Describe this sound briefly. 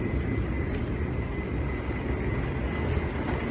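Steady low rumble of subway station ambience, with a faint, steady high-pitched whine running through it.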